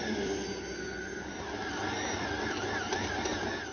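Kenwood stand mixer running at low speed, its flat beater working flour into a stiff butter-cookie dough: a steady motor hum with a faint wavering whine, falling away a little near the end.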